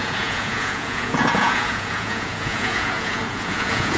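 Gas-fired drum tea roasting machine running: a steady rushing noise over a low hum, with a brief louder rustle about a second in.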